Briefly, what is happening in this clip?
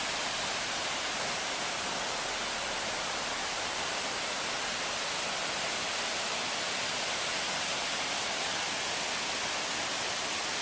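Waterfall spilling down a sloping rock face into a shallow pool: a steady, unbroken rush of falling water.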